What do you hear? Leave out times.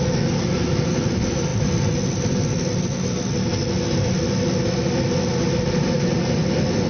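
Turboprop engines of a small high-wing commuter plane running loud and steady, heard from inside the cabin as it taxis after landing, with a high turbine whine over a steady low drone.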